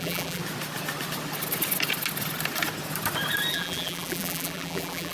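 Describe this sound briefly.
Light scrubbing and scratching at a scooter's dusty rear wheel and tyre during hand cleaning, with scattered soft clicks.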